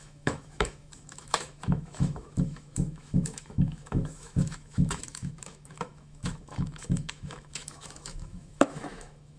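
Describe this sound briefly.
A plastic laptop palm rest being pried and flexed away from the metal chassis.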